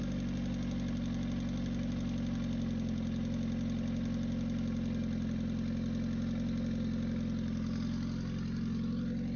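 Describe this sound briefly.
Honda Civic four-cylinder engine idling steadily, with a valve tick that the owner hopes means only that the valves need adjusting.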